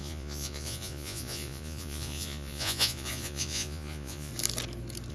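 Foil wrapper of a Pokémon TCG booster pack being torn open and crinkled as the cards are pulled out, with irregular crackles, over a steady low hum.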